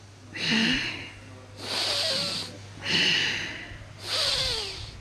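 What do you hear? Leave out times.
A man breathing forcefully and rhythmically into a handheld microphone in a paced belly-breathing exercise.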